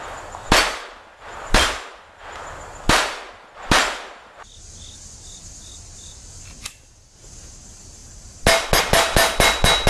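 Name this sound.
gunfire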